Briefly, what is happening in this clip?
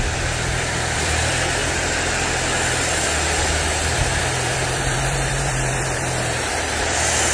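Sprinkler head spraying water over a lawn: a steady hiss, over a low steady rumble.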